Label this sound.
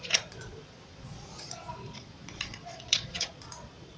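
keyboard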